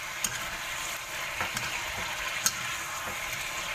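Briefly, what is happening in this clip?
Pork belly sizzling in a wok while a metal spatula stirs and scrapes it, with small clicks against the pan.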